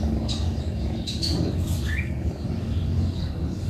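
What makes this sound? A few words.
bird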